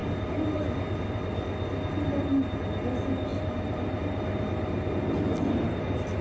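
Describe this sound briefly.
A stationary train idling, a steady low hum with a constant high whine over it.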